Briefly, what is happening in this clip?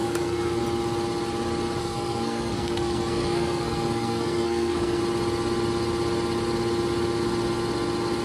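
Electric motor and hydraulic pump of a scrap metal baler's hydraulic power unit running, a steady hum with a constant whine that holds the same pitch and level throughout.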